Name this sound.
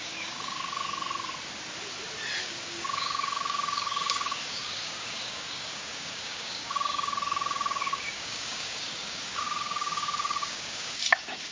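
animal call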